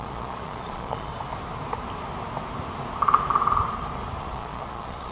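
Great spotted woodpecker drumming: one short, rapid roll of strikes on wood, under a second long, about halfway through, over a steady low background rumble. In early spring this drumming is the bird's territorial and courtship display.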